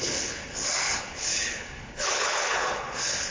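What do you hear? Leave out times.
Heavy, hard breathing of an exhausted athlete.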